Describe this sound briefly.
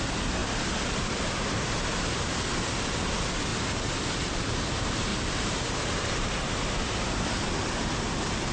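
Waterfall: a loud, steady rush of white water cascading down rock.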